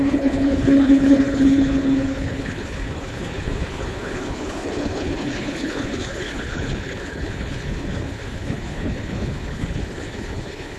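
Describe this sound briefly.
Electric locomotive passing close by at speed, hauling a long freight train of open wagons.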